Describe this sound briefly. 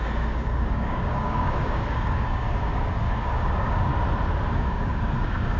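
A siren wailing.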